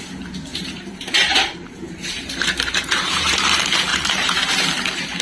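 Stainless steel kitchen containers being handled: a single knock about a second in, then light clinking and rustling.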